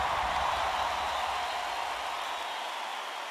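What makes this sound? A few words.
applause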